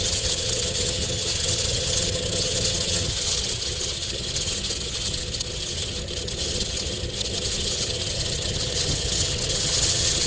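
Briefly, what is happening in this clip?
Car engine running steadily while driving, heard from inside the cabin, with a continuous hiss of road noise.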